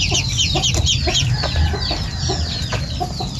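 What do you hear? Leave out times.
A flock of ducklings peeping nonstop, many short, high, downward-sliding peeps overlapping, with occasional light splashes as they paddle and dip in a shallow tub of water.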